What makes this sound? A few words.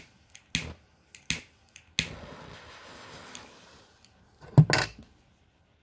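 lighter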